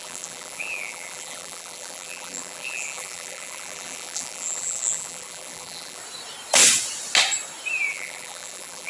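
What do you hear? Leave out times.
Bow shooting: three sharp snaps of a bowstring releasing arrows, spread well apart, with clusters of lighter clicks and rattles in between. Faint short falling bird chirps repeat in the background.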